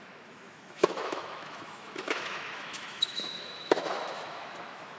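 Tennis balls struck by rackets in a rally on an indoor hard court: a loud, sharp serve about a second in, a fainter return hit from the far end, and another loud hit near four seconds, each one echoing briefly under the dome.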